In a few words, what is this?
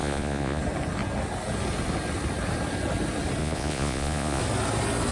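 ATV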